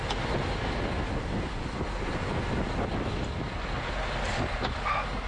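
Heavy semi-truck diesel engine running with a steady low rumble, with a few light clicks and knocks as the cab step and door are handled.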